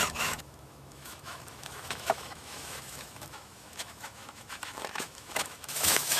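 A hand saw rasping through a green branch in a few quick strokes that stop about half a second in, then quiet handling of sticks with a few light clicks. Near the end comes louder rustling and crunching in dry grass and leaves.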